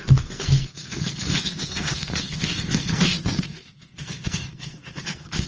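A cleaning wipe rubbed back and forth across an iPhone 12's glass screen close to the microphone. The rubbing is dense for about four seconds, then thins to quieter, scattered strokes.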